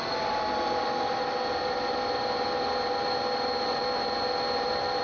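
GoPro Karma quadcopter's electric motors starting up and spinning its propellers at idle without lifting off: a steady whine made of several held tones that settles within the first half second and then holds unchanged.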